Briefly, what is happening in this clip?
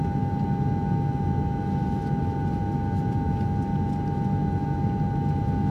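Jet airliner cabin noise in cruise: a steady deep rush of engine and airflow, with a steady high whine on top.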